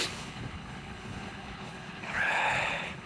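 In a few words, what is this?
breathing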